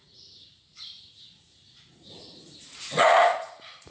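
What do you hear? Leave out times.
Caged double-collared seedeater (coleiro) giving a scattered run of short, high chip notes as it moves about its cage.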